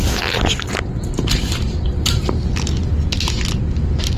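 Handling noise: a brief rustle and a sharp click about half a second in, another click a moment later, then scattered light clicks and crackles.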